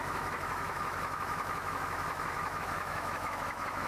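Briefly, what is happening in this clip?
The 6.2L Detroit V8 diesel of a 1984 M1008 Chevrolet pickup idling steadily.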